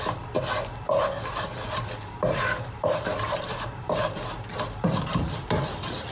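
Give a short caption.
Wooden spoon stirring and scraping a thick butter-and-flour roux around a nonstick saucepan as it cooks, with irregular knocks of the spoon against the pan; this is the roux stage of a cheese sauce.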